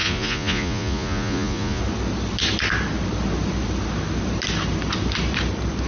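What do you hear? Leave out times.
Small plastic cosmetic bottle being handled, with a few sharp clicks and taps from its cap and plastic body.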